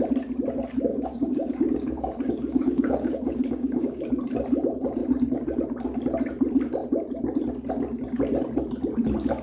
Sound effects > Natural elements and explosions
WATRBubl-Samsung Galaxy Smartphone Bubbling, Large Nicholas Judy TDC
Phone-recording, bubbles, large, water